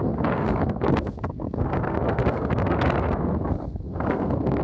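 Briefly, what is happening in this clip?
Strong wind buffeting the microphone, loud and gusty.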